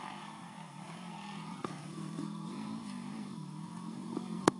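Pit bike engine running, its pitch rising and falling a little as the bike is ridden, with one sharp click near the end.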